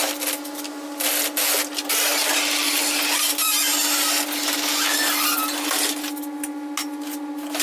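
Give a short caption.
Aerosol can of silicone spray lubricant hissing in repeated short bursts onto garage door rollers and hinges, with small clicks and knocks from handling in between.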